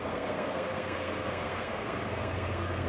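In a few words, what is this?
diesel locomotive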